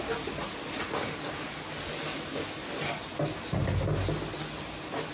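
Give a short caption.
Packaging noise from unboxing a camera lens: the cardboard box and its inner packing rustle and scrape, with scattered small clicks and a few louder bumps.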